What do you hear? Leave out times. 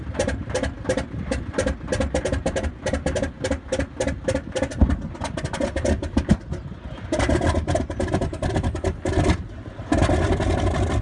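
Antonov An-2's nine-cylinder radial engine cold-starting.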